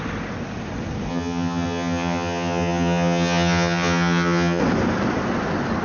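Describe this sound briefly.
A road vehicle passing near the microphone.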